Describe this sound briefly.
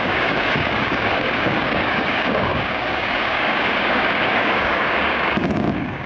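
Fireworks display.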